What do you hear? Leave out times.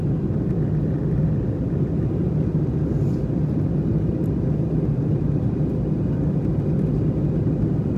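Steady in-flight cabin noise of an Airbus A321: an even, low rumble of the engines and the air rushing past the fuselage.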